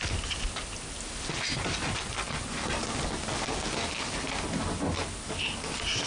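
Ferret scrabbling and rustling on upholstered sofa cushions: scattered soft scuffs and taps, with a sharper knock right at the start and another about one and a half seconds in.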